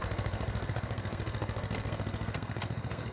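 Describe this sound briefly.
John Deere 420 crawler's two-cylinder engine running steadily as the crawler drives through snow.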